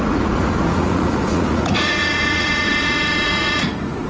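Electric motor of a U-298 electrohydraulic truck tire changer running with a steady high whine for about two seconds, then cutting off abruptly as the red start/stop button on the console is pressed.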